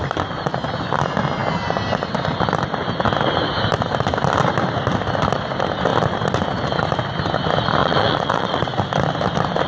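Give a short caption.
Aerial fireworks display: shells bursting in quick, continuous succession, many sharp bangs over a steady rumble.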